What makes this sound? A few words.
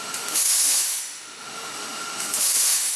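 welding arc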